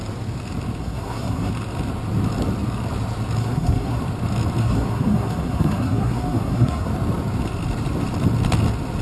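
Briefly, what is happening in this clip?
Steady low rumble of a bicycle rolling over a city street, heard through a handlebar-mounted camera. Late on comes a quick cluster of sharp rattling clicks.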